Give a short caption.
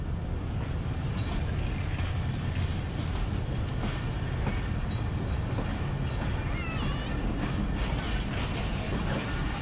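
Passenger train running on the line: a steady rumble of the coaches with the wheels clicking over rail joints.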